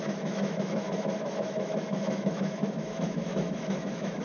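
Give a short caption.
Scrub pad rubbed hard up and down a white porch post coated with degreaser.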